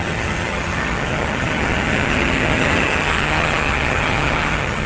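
A motor vehicle passing by on the street: its engine and tyre noise swells to a peak about three seconds in, then fades, over a steady low hum.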